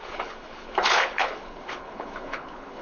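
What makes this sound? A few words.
footsteps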